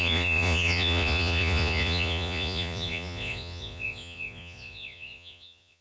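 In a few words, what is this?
birdsong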